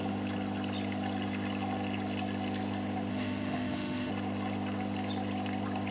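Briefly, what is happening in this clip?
Steady electric hum of the oil separator plant's pump motor, with oily water running and splashing through the separator tank.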